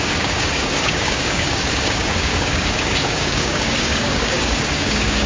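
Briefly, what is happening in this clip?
Steady rain falling: an even wash of water noise with many small ticks of single drops striking throughout.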